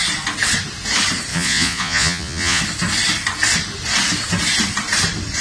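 Pyramid tea bag packing machine running, its mechanism clattering and hissing in a regular repeating cycle.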